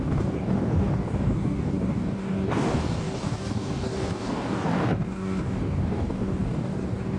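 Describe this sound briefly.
A 50 hp Johnson two-stroke outboard running steadily at high throttle, a boat planing at speed, with wind and spray rushing past the microphone.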